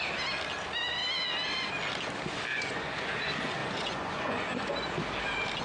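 High-pitched, wavering animal squeals, the longest lasting about a second, from a dhole pack's attack on a sambar deer and its fawn, followed by a shorter call and a few sharp scuffling knocks, over a steady background hum.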